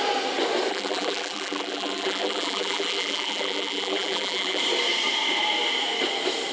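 JR West 227 series electric train rolling slowly into the station close by, its wheels clicking over the rail joints, with a steady high-pitched whine over the running noise.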